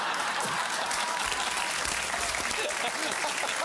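Studio audience applauding steadily, with laughter and voices mixed in.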